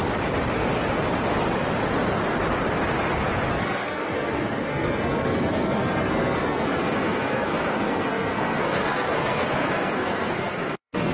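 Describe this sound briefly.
Sea surf breaking and washing up on a sandy beach, a continuous rushing that swells and eases with the waves.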